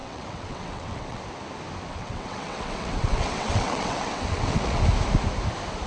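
Hurricane Wilma's winds blowing hard with driving rain, building into a stronger gust about three seconds in. In the second half the gust buffets the microphone with low rumbles.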